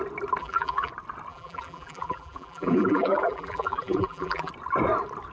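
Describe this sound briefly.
Underwater water noise picked up through a waterproof camera dive case.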